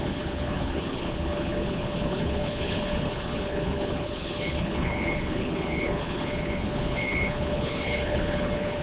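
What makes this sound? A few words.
forklift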